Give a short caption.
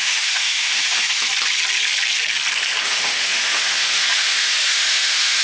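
Whole fish frying in hot oil in a pan, a loud, steady sizzle that holds without a break.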